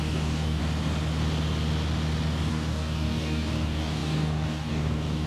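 Piper PA-28-161's four-cylinder Lycoming O-320 engine and propeller running steadily in flight, heard inside the cabin as a constant low hum with a hiss over it.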